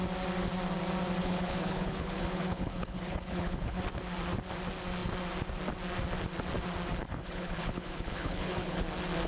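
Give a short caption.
Blade 350 QX2 quadcopter's four brushless motors and propellers whining steadily at one pitch, recorded by the onboard GoPro, with wind rushing over the microphone.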